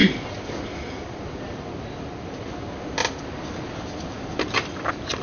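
Handling noises from dissecting a preserved cat: a brief, loud rustle-like sound with a falling pitch right at the start, then a handful of short clicks and taps, one about three seconds in and a quick cluster near the end, as gloved hands work the tissue with dissecting tools.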